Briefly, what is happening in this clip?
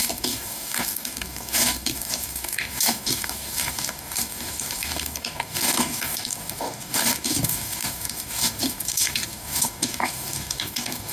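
Hands squeezing and kneading blue clear slime mixed with foam beads, giving irregular crunchy crackles and pops.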